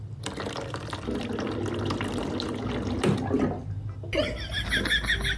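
Water running from a water dispenser's tap and splashing into its drip tray, with one sharp click a little past three seconds in; the flow stops after about four seconds.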